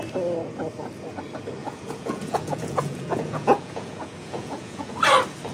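Chickens clucking softly, with one brief, louder, sharper call about five seconds in.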